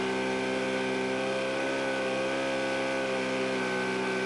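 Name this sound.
air pump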